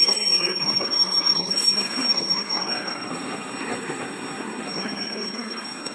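Indistinct talking of people in the background, with a steady high-pitched whine running through it that drops out briefly around four seconds in.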